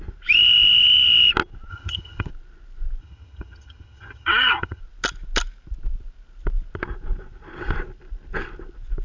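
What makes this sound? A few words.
whistle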